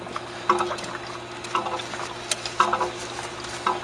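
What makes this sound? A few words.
water drip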